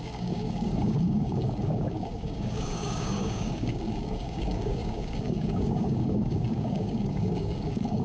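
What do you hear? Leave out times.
Scuba diver's regulator breathing heard underwater: low bubbling rumbles from exhaled air.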